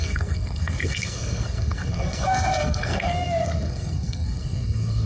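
A rooster crowing once, a short call about two and a half seconds in that falls in pitch at its end, with a few light clicks around it over a steady low rumble.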